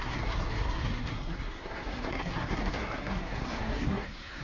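Wind rushing over the camera microphone and mountain-bike tyres rolling over a dirt trail on a fast downhill run: a steady rushing noise that briefly falls away shortly before the end.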